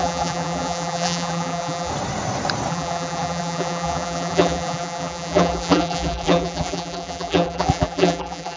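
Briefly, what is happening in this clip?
Chef's knife chopping vegetables on a plastic cutting board.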